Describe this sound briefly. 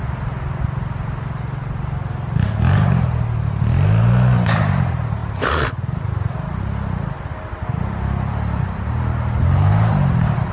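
A 200cc pitbike engine, freshly fitted with a new cylinder, revving up and down again and again as the bike rides off across grass.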